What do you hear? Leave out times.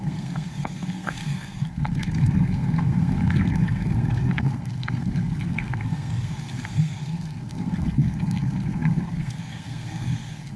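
Scuba diver breathing through a demand regulator underwater.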